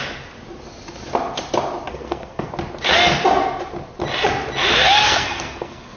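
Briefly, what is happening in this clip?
Cordless drill-driver run in three short bursts, its motor pitch rising and falling with each, driving bolts into the sections of a pond aerator's intake screen. A few sharp clicks fall between the bursts.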